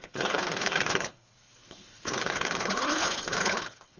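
Pneumatic impact wrench hammering on a steering box mounting bolt, backing out the already loosened bolt. It runs in two bursts: the first stops about a second in, and the second starts a second later and lasts about a second and a half.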